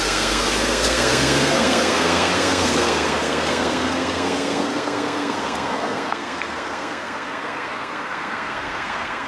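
2010 Volkswagen Tiguan's turbocharged four-cylinder engine pulling away and accelerating, its pitch rising in steps, with tyre noise on the road, growing fainter as the car drives off.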